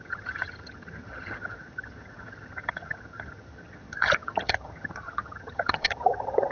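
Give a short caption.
Muffled water sloshing and gurgling around a camera at and under the sea surface.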